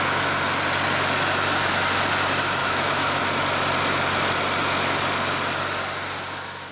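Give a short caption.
Kohler Magnum 18 hp two-cylinder vertical-shaft engine running steadily.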